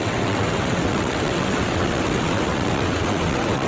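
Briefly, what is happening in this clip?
Steady, even rush of water tumbling over the rock ledges of a waterfall and its cascades.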